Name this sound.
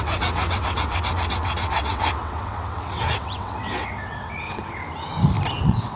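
file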